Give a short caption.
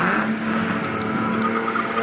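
Ford Falcon burnout car's engine held at steady high revs while its rear tyres spin and squeal.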